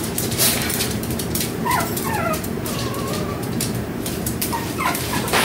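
Chihuahua puppy whimpering softly: a few short, falling whines about one and a half seconds in and a couple more near the end, with scattered faint clicks.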